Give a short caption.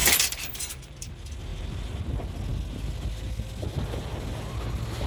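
Vehicle running along a paved road: a steady low engine and road rumble.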